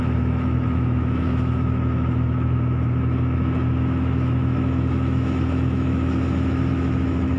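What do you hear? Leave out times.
Car engine running steadily with tyre and road noise while driving, heard from inside the car: a constant hum whose pitch shifts only slightly.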